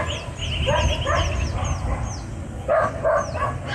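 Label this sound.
dog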